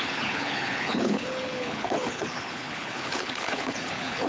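A few knocks and clicks from bait trays and a tin of sweetcorn being handled on a plastic fishing side tray, the loudest about a second in. Birds chirp near the start and the end.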